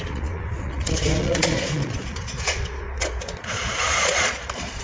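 Cordless drill running in short bursts against a thin galvanized steel drywall track, boring or driving screws into its flange to hold the bent curve: one burst about a second in and a louder one near the end, with sharp metallic clicks and clinks of the thin steel between.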